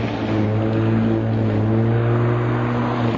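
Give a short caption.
Bosch Rotak 34R corded electric rotary mower's 1300 W motor running and cutting grass, its pitch dipping briefly several times as it cuts.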